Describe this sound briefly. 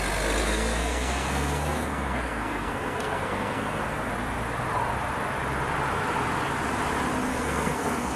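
Road vehicles' engines at a closed level crossing.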